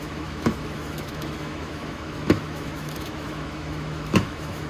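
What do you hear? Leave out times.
Spatula folding whipped cream into vanilla pudding in a plastic bowl.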